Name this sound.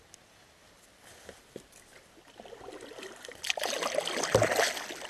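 kayak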